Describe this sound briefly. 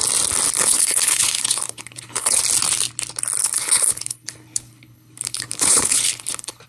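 Crinkly plastic-foil sachets from a Miniverse mini food kit being handled and squeezed in the hand, crinkling in several short bursts with quiet pauses between them.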